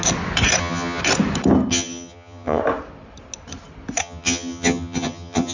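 A pestle knocking in a mortar, pounding garlic, chilli and ginger into a coarse paste, with a short pause about two seconds in.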